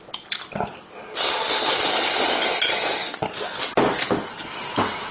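A long slurp of instant ramyeon noodle soup from a bowl held to the mouth, lasting about two seconds. A few short clicks of a utensil against the bowl follow, with chewing.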